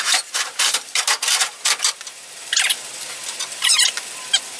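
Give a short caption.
Loose car parts clinking and clattering as they are handled and lifted out of an empty engine bay, with scuffs and rustles between the knocks.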